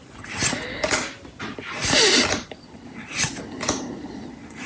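Pokémon trading cards being flipped through in the hands, with soft sliding swishes and light flicks as each card is moved from the back of the stack to the front; the loudest swish comes about two seconds in.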